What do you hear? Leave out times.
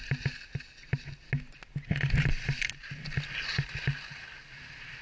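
Skis sliding and chattering over bumpy, uneven snow, with a hiss of snow under the bases and frequent knocks and scrapes from the skis and poles.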